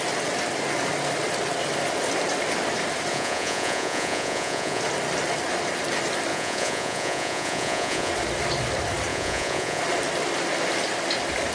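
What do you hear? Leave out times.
Steady rain, an even crackling hiss that never lets up.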